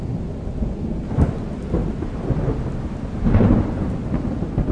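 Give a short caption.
Thunderstorm: thunder rumbling over steady rain.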